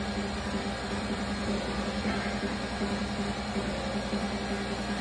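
Turbo Tubs carnival ride running: a steady, unbroken mechanical hum with a low drone from its drive machinery as the platform and tubs turn.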